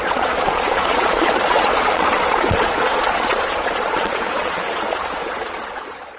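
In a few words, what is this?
running water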